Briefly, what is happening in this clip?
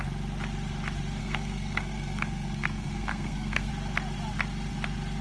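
Portable fire pump engine running steadily at idle.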